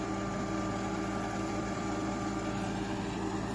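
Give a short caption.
Tractor engine running steadily under load, driving a tractor-mounted forage harvester that cuts standing maize and chops it for silage.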